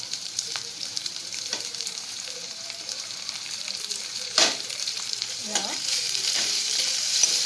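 Onion and capsicum sizzling in a hot metal wok as tomato slices go in and are stirred with a steel spoon. There is a sharp clank of the spoon against the wok about four and a half seconds in, and the sizzling grows louder toward the end.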